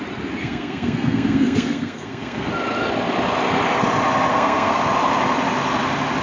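Fire engine driving past, its engine rumbling steadily, loudest for a moment about half a second in as it pulls away.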